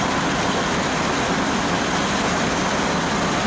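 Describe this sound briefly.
Burmeister & Wain DM742 VT2 BF90 seven-cylinder two-stroke marine diesel running, heard close up at its cylinder heads and valve gear: a loud, even mechanical din that holds steady throughout.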